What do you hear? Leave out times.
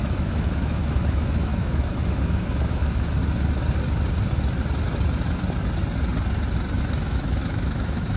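Boat engine running steadily with a low drone, over the rush of river water along the hull.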